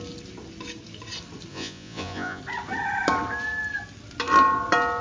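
Metal spatula stirring and scraping tofu in sweet soy sauce around a wok, with light sizzling and small clicks. A rooster crows in the background about two seconds in and again, louder, near the end.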